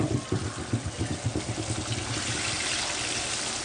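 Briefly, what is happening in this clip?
Chicken wings deep-frying in a pan of hot oil: a steady sizzle.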